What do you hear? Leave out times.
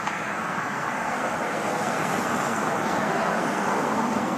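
A road vehicle passing on wet pavement.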